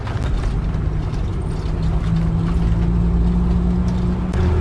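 Diesel motorhome engine running steadily under way, heard from inside the cab along with road noise; the engine note shifts near the end.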